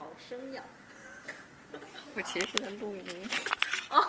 Hermann-Föge-Weg, Göttingen, Germany - Blurred conversation
Recorder: SONY IC recorder ICD-PX333
Blurred conversation among women scholars.